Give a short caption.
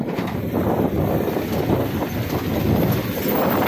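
Riding noise on a moving motorcycle: the engine running at road speed with rushing road and air noise, and other traffic passing.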